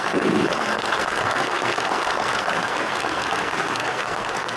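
Audience applauding: many hands clapping in a dense patter that gradually dies down.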